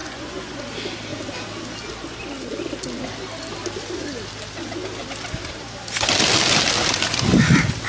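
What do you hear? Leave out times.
Domestic pigeons cooing continuously.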